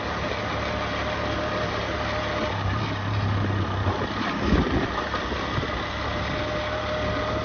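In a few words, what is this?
diesel engine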